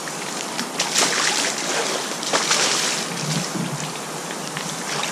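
Water splashing and sloshing in uneven surges, with light crackles and a few soft low bumps about two-thirds of the way through.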